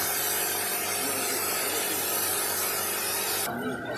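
Steady hiss of disinfectant mist spraying from the overhead nozzle of a walk-through disinfection tunnel, with a low steady hum beneath it.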